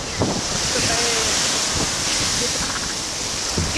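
Ocean surf washing up the beach, a steady rushing wash, with wind buffeting the microphone in low rumbles.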